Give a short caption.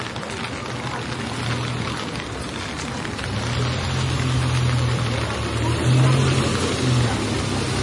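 A minivan's engine running at low speed as the van comes up the narrow street and passes close by.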